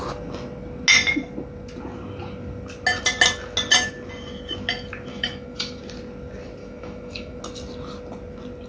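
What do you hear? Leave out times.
Eating sounds: a metal spoon clinking and scraping against a ceramic bowl of soto, with soft chewing in between. The clicks come irregularly over a faint steady hum.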